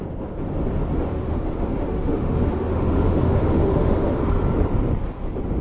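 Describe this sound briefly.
Wind rushing over the microphone at riding speed, with a motorcycle engine running underneath. The noise stays steady throughout.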